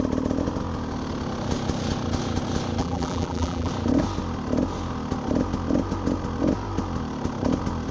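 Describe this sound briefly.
Two-stroke dirt bike engine running at low revs with a wavering pitch.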